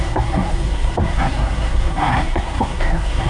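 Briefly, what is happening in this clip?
A cloth rag wiping and rubbing a suspension fork's crown and stanchions: irregular light scuffs and clicks as the hands and parts shift.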